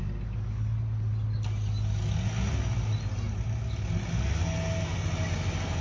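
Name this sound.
diesel engine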